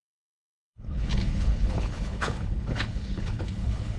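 Silence for about the first second, then a steady low outdoor rumble with several sharp taps and knocks as a person moves about and handles parts beside the car.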